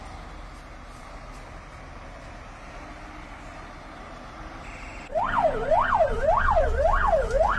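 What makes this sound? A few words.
fire engine siren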